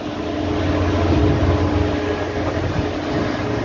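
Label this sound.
cargo crane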